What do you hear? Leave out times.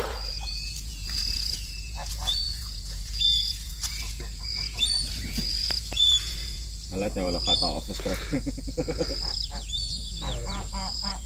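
Birds calling outdoors.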